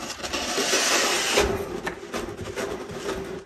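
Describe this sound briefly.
A rifle being pulled out of its cardboard shipping box, scraping against the foam inserts and cardboard.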